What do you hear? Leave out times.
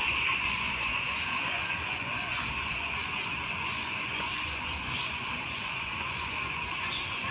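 Frogs and insects calling together: a steady high chorus.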